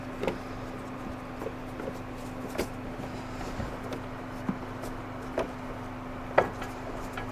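Scattered light clicks and knocks of hands handling spark plug wires and parts in a car's engine bay, the sharpest about six and a half seconds in, over a steady low hum.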